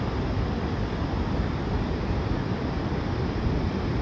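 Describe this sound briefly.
Kempty Falls, a waterfall, rushing with a steady, even roar of falling water.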